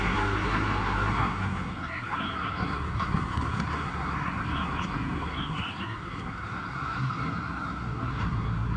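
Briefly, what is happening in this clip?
Kubota M6040SU tractor's four-cylinder diesel engine running under load as the tractor pushes soil and brush with its front blade. The engine is steady throughout.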